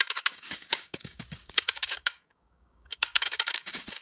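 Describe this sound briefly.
Crisp crunching and crackling rustle with sharp snaps, in about eight short bursts separated by brief quiet gaps.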